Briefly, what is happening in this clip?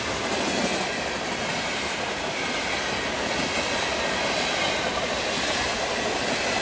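Railroad cars rolling past, their wheels clattering steadily over the rail joints.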